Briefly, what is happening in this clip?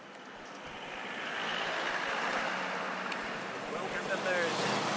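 A car passing on the road.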